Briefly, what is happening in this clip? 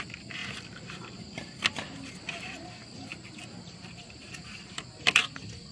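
Steady high-pitched insect drone, with irregular knocks and clicks over it; a few of them are louder.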